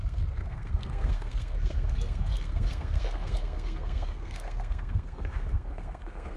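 Sea water lapping and trickling among shoreline rocks over a low wind rumble on the microphone. A run of light ticks in the middle comes as the spinning reel is cranked.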